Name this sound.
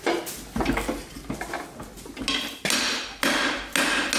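hammer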